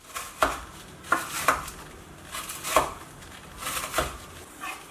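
Chef's knife chopping green onion on a wooden cutting board: about six sharp knocks of the blade on the board at uneven intervals, with a soft slicing sound before some of them.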